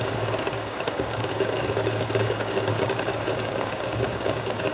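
Heavy rain falling, a dense steady patter with scattered drop ticks, over a steady low hum.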